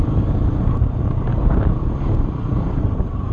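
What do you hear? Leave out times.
Dirt bike engine running steadily under load on a trail ride, its pitch rising and falling as the throttle is worked.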